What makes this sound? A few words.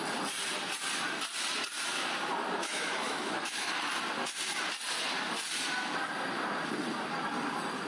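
wooden staff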